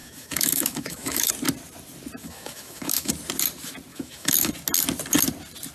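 Ratcheting box-end wrench clicking in repeated short runs as it backs out a rusty seat-hinge bolt, about eight bursts of clicks with short pauses between.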